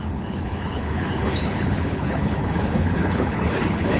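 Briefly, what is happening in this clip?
Freight train cars rolling past: a steady rumble of wheels on the rails.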